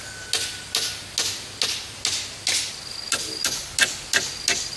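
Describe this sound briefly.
A hammer striking the bamboo roof frame, nailing a rafter to a post.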